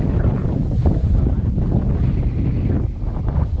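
Strong wind buffeting the microphone: a loud, gusty, low rumble.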